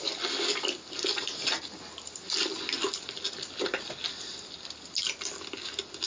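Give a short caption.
Close-miked wet squelching and sticky clicking of raw liver being handled and pulled apart by gloved hands, mukbang-ASMR style, a dense irregular crackle of small smacks.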